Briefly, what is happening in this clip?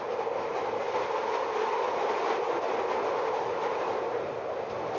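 London Underground Victoria line train (2009 Stock) running at speed through a tunnel, heard from inside the carriage: loud, steady running noise of the wheels on the rails.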